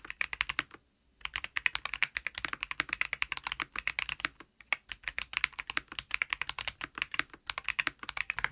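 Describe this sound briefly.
Typing on a Zuoya GMK67 mechanical keyboard fitted with unlubricated Holy Panda V2 tactile switches: fast runs of key clacks, broken by a few short pauses. Without lube these switches sound a bit scratchy.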